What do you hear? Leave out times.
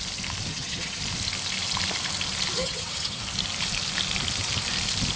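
Pieces of field rat frying in hot oil in a pan, crackling steadily.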